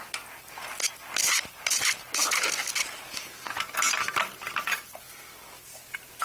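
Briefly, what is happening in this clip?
Metal-on-metal clinks and knocks as a large adjustable wrench grips and twists a red-hot hardie blank set in the anvil.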